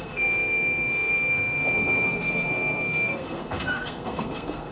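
Prague tram in motion with a steady running rumble, joined for about three seconds by a clean, high-pitched steady tone, then a few clicks about four seconds in.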